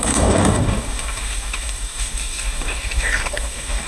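Low steady rumble of wind and sea around a small sailboat's cabin in a gale, with a sharp click about a quarter second in and a few faint clicks later.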